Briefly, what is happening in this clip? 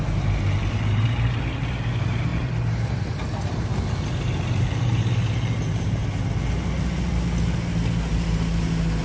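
Heavy diesel engine of earthmoving machinery running with a low, steady drone, its pitch shifting a few times as it works.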